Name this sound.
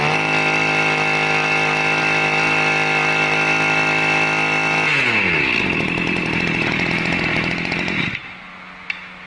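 brush cutter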